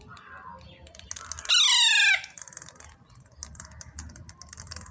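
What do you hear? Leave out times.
Alexandrine parakeet chicks giving loud, harsh begging calls that fall in pitch as they are spoon-fed.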